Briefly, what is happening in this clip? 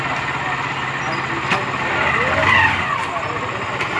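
Outdoor field ambience at a busy night-time temple festival: a steady din of mixed voices and background noise.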